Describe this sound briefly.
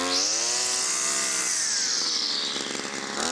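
Makita EM3400U two-stroke brushcutter running at high revs with its nylon-line head cutting grass.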